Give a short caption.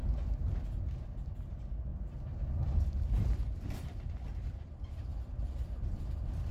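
City bus driving along: a steady low rumble of engine and tyres, with scattered creaks and rattles from the bus body.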